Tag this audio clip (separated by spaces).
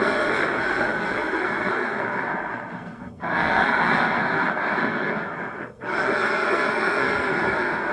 Breath Breathing Female